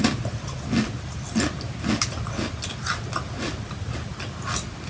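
Someone chewing barbecue potato chips with crisp, irregular crunches, about two a second, that thin out near the end.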